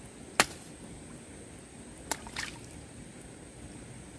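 Clumps of wet mud thrown out of a muddy puddle landing with sharp slaps close by: one loud slap under a second in, then two lighter ones a little past two seconds, over a faint steady hiss.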